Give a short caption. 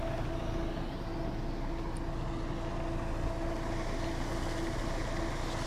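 A motor running steadily: a constant low hum with a tone an octave above it, over an even rumbling noise.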